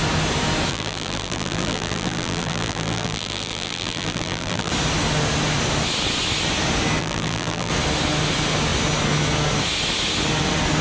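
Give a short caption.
Hand-held angle grinder with a thin disc running steadily while grinding the point of an 11.5 mm twist drill bit flatter, a continuous grinding noise of the disc against hardened steel.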